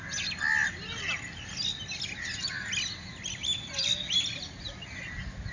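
Birds chirping and calling in the trees: many short high chirps and whistles, one louder call near the start. A low steady rumble runs underneath.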